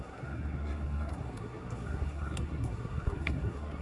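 Wind buffeting the microphone as an uneven low rumble, with a faint thin tone that wavers in pitch and a few light clicks.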